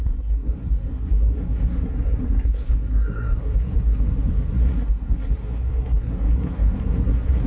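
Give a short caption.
Steady, loud low rumble of wind buffeting the microphone and road noise while riding along a street, with car traffic alongside and a few brief clicks.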